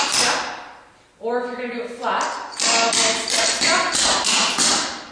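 Clogging shoe taps striking a hardwood floor in quick runs as the steps of a single Burton are danced. One run fades out about half a second in, a short spoken phrase follows, and a second, longer run of taps comes about two and a half seconds in.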